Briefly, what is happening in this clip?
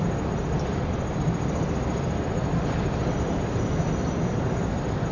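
Steady low rumbling background noise with no distinct events, with a faint steady high whine above it.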